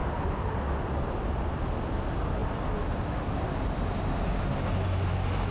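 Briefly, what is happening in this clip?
Road traffic passing on a busy multi-lane street.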